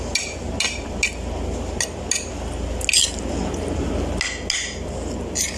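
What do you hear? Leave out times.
Metal spoon clicking and scraping against a ceramic plate while rice is eaten.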